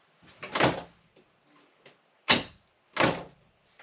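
Mirrored cabinet doors in an RV bedroom knocking shut three times: once about a second in, then twice more near the end, less than a second apart.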